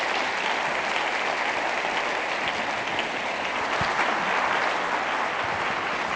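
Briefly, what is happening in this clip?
Audience applauding steadily, a dense clapping that holds throughout.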